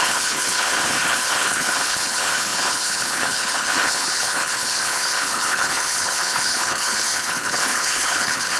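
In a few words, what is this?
welder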